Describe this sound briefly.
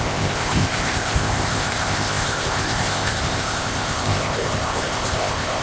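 Steady splashing of the Trocadéro fountains: streams from spouts on the basin wall pouring into the pool, with larger jets spraying further off.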